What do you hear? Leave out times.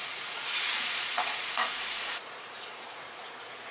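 Mushrooms frying in a hot non-stick pan, sizzling steadily while a silicone spatula stirs, tapping and scraping the pan.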